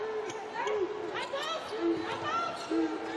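Basketball dribbled on a hardwood court during live play, with brief sneaker squeaks and voices from the players and crowd in the arena.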